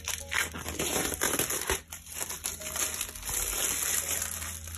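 Clear plastic shrink wrap crinkling and crackling as it is peeled off a CD album, with a few sharp crackles in the first two seconds.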